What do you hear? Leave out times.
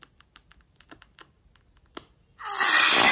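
Slime squeezed out of a cut rubber balloon into a glass bowl.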